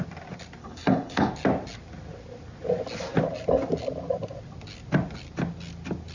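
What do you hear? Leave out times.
Hand tools and metal worm-drive hose clamps clicking and knocking as the clamps are fitted and tightened with a screwdriver on heater hoses in an engine bay. The clicks come at irregular intervals.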